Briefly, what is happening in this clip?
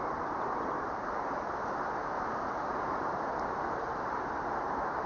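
Class 37 diesel locomotive's English Electric V12 engine working hard while the train is still out of sight: a steady, loud noise with no clear beat.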